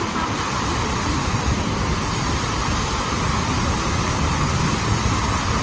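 Steady rushing of a large fountain's tall water jets falling back into the lake, with an uneven low rumble from wind on the microphone.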